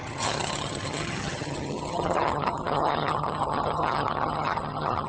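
Motor scooter riding along a road: the engine running steadily under wind rushing on the microphone, getting louder a little past halfway through.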